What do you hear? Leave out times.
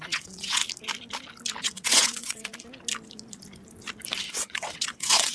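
A person biting and chewing crunchy food, with many short, sharp crunches in quick succession.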